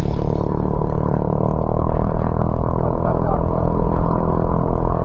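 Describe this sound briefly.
Motorcycle engine running steadily while riding.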